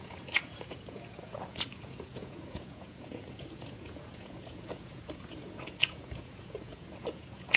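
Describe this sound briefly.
Close-miked chewing and soft, wet mouth sounds of people eating with their hands, with a few sharp clicks or smacks scattered through.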